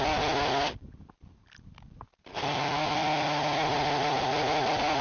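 Chainsaw running steadily under load, ripping a wind-fallen oak log lengthwise in a Logosol chainsaw mill. The saw sound cuts out abruptly about half a second in and comes back about a second and a half later.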